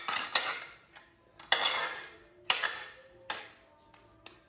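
Metal spatula clanking and scraping against a steel wok as fried noodles are scooped out: a quick run of strikes at the start, a longer scrape about two seconds in, then single clanks and lighter taps toward the end.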